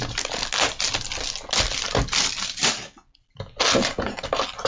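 Plastic shrink wrap on a trading-card box being slit with a box cutter and torn and crumpled off: a run of crinkling and tearing rustles, a brief pause a little before three and a half seconds in, then more crinkling.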